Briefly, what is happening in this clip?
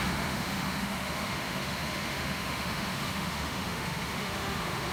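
JCB 350 kVA diesel generator with a Scania engine running steadily at constant speed inside its acoustic canopy.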